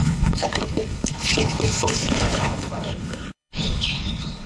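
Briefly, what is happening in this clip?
Hand-turned auger bit boring into a log: the wood creaks and crunches as the bit cuts, with many sharp cracks.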